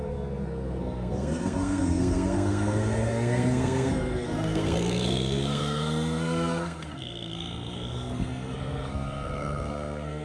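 A motor vehicle's engine accelerating: its pitch climbs and then falls back several times, as at gear changes, and it eases off sharply about seven seconds in.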